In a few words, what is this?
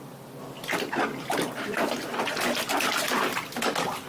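dog splashing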